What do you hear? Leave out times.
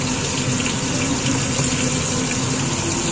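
Fish frying in a lidded frying pan: a steady sizzle.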